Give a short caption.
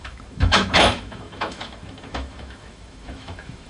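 Door sounds.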